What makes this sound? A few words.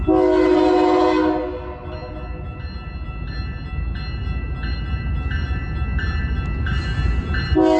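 train horn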